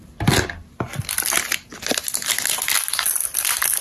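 A trading card booster pack's shiny plastic wrapper being crinkled and torn open by hand. After a short rustle, a dense crackling builds from about two seconds in.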